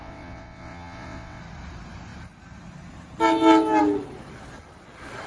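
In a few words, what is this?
train horn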